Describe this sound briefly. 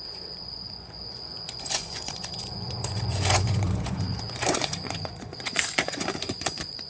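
Foil wrapper of a trading-card pack crinkling and tearing as gloved hands open it.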